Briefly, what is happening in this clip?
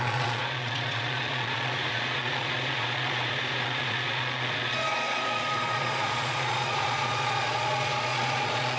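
Table saw ripping a long softwood board lengthwise.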